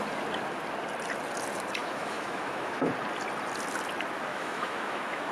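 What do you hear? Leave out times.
Canoe being paddled on a lake.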